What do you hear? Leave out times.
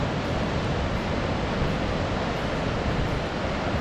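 Ocean surf breaking on a rocky shoreline, a steady roar of waves, with wind rumbling on the microphone.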